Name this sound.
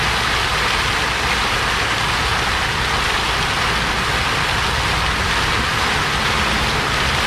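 fountain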